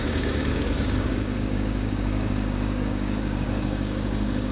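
Kawasaki Ninja ZX-6RR motorcycle's inline-four engine running steadily while riding, with a constant hum and noise haze.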